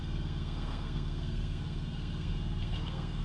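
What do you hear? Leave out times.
Touring motorcycle engine running steadily while riding at road speed, with wind rushing past the rider's fairing.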